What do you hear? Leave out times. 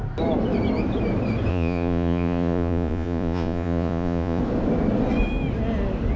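Steady rushing and churning of water around a river rapids raft ride as the raft moves along its channel.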